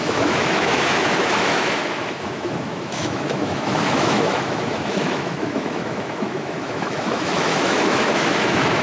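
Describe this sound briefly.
Small sea waves breaking and washing onto the shore.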